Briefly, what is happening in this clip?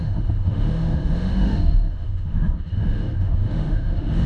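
Polaris RZR side-by-side's engine, heard from the driver's seat, revving up and falling back again and again as it is driven along a rough dirt trail, over a constant loud rumble.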